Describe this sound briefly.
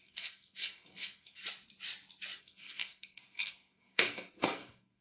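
Colored pencil being sharpened by hand in a small pencil sharpener.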